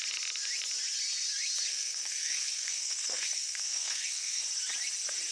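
Outdoor insect chorus: a steady high-pitched drone with many short, falling chirps over it.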